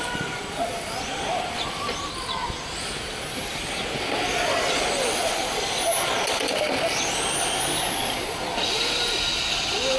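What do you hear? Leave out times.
Electric RC touring cars running on the track: thin, high-pitched motor and drivetrain whines that rise and fall as the cars accelerate and pass.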